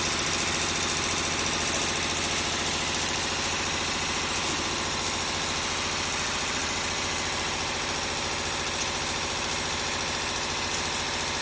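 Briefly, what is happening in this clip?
Six-spindle CNC needle winding machine running at speed, its needles winding wire onto brushless motor stator cores: a steady mechanical hum with several steady tones.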